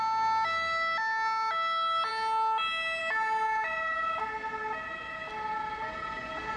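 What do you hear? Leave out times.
French SAMU ambulance two-tone siren, alternating between a high and a low note.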